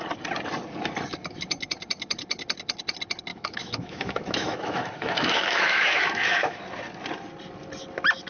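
Transmission jack being cranked up to raise a truck transmission: a quick run of ratcheting clicks, then a stretch of scraping as the unit is shifted, and a single sharp knock near the end.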